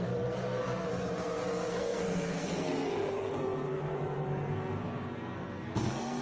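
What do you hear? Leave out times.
Drag-racing cars' engines running hard on the strip, the pitch climbing and dropping back several times.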